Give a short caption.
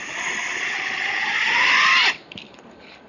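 Motors and propellers of a small ducted coaxial copter spinning up on the ground.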